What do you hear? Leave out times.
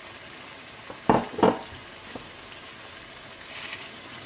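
Raw chicken pieces sizzling as they fry in hot spice masala in a metal pot, stirred with a wooden spatula.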